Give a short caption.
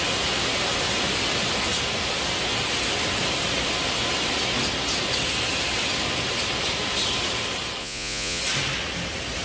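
Steady machine noise of an automated can-handling line for a batch retort system running, with a few sharp clicks.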